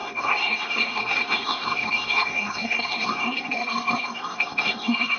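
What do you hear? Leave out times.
Big Monarch engine lathe turning a trommel trunnion wheel while a CNMG indexable insert takes a light truing cut: a steady machine whine with an irregular scratchy crackle of the cut running through it.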